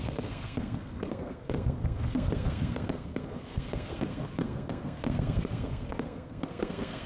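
A fireworks barrage: aerial shells bursting overhead in quick succession, sharp bangs about three a second at an uneven pace.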